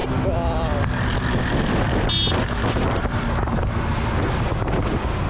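Heavy wind noise on the camera microphone of a Yamaha R15 V3 at highway speed, with the bike's single-cylinder engine and tyres running under it. A short horn beep comes about one and a half seconds in, and another horn starts just before the end.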